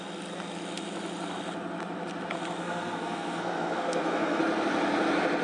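EP05 electric locomotive approaching slowly along the platform, a steady mechanical hum that grows louder as it draws alongside.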